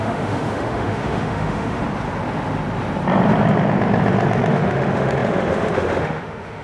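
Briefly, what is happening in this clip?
Steel wheels of freight hopper cars rolling past on the rails, a steady rumble and clatter.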